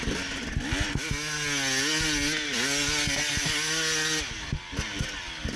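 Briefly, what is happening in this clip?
Motocross bike engine heard from on board while riding on dirt and sand, revving up and dropping back again and again as the throttle is opened and closed.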